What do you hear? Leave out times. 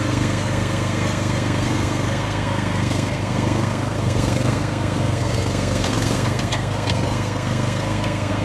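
Mini excavator's small engine running steadily while its bucket digs into soil.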